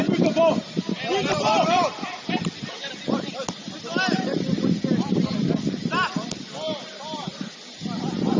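Footballers calling out to each other across the pitch in raised, distant voices, with several sharp knocks of the ball being kicked.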